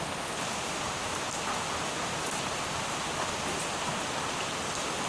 City night rain stereo 2
city, field-recording, nature, rain, storm, weather